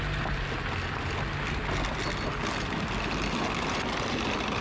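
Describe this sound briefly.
Boat engine running steadily under a broad rushing noise, with the boat under way.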